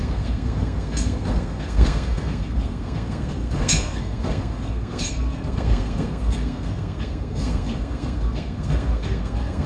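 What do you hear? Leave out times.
Pic du Jer funicular car running along its rails, heard from inside the car.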